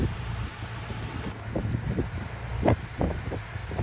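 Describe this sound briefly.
Steady low drone of a boat's engine under way, with wind buffeting the microphone in short gusts.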